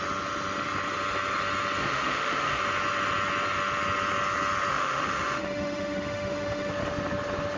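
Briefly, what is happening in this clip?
Motorboat engine running at a steady speed with a constant hum, over the rush of water and wind noise. The tone of the noise shifts abruptly a few times.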